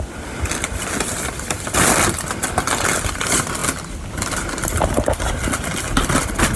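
Plastic bag crinkling and rustling as it is handled, in short irregular bursts with a louder crackle about one and a half seconds in.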